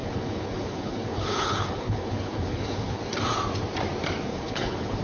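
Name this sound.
breathing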